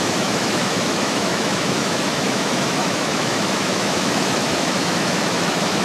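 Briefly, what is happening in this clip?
Large waterfall heard close to its foot: a steady, unbroken rush of heavy falling water.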